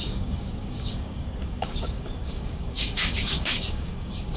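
Small birds chirping faintly, with a quick run of sharp chirps about three seconds in, over a low steady background rumble.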